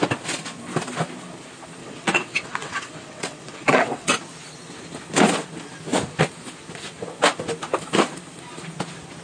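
Oil spitting and crackling in a covered frying pan as potato fries, with scattered sharp pops coming irregularly, one or two a second, over a faint sizzle.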